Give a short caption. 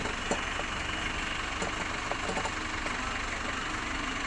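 A vehicle engine idling steadily. Occasional small clicks and rubs of plastic and rubber sound over it as the headlight bulb and its rubber boot are worked into place.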